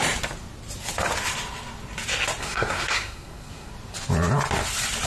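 Pages of a paper model-kit instruction booklet being turned, the paper rustling and flapping in several separate rustles. A brief low voiced hum comes about four and a half seconds in.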